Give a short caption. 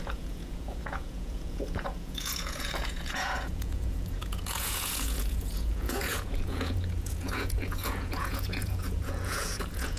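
Close-up crunching and chewing of deep-fried, breadcrumb-coated sticks: continual crisp crackles while chewing, with a few louder crunching bites spread through.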